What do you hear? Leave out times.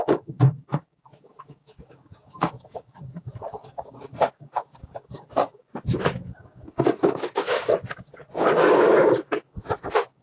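A spin mop's string head swishing and scuffing across a ceramic tile floor in irregular strokes, with scattered light knocks and taps.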